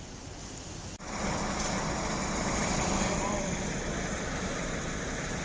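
Outdoor roadside ambience: a steady background of traffic with the voices of people talking. It gets louder after an abrupt cut about a second in, following a quieter steady hiss.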